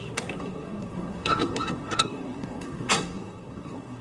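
Vending machine taking coins: a few small metallic clinks as coins drop into the coin slot, then one louder knock about three seconds in as a bottle drops into the delivery bin, over the machine's faint steady hum.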